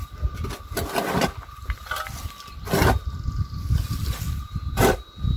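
A hoe scraping and chopping into dry, stony earth in a trench, about three strokes two seconds apart. A thin, steady cicada drone runs behind it.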